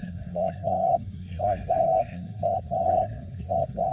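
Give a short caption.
Spotted dove giving its rolling 'rù' coo.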